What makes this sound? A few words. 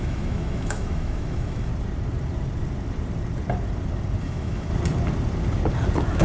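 car door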